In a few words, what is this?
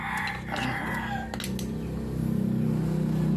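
rooster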